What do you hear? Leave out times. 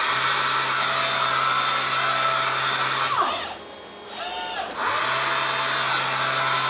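Orbital sander on a six-axis robot arm: after a few faint short whirs of the arm moving.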